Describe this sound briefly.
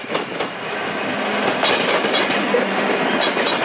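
Class 66 diesel-electric locomotive (EMD two-stroke V12) running light past at speed.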